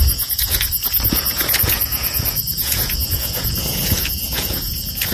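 Field insects chirping in a steady, high, rapidly pulsing chorus, with soft footsteps through grass that fade out in the second half.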